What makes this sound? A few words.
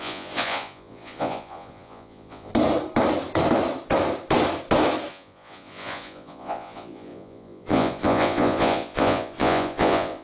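hammer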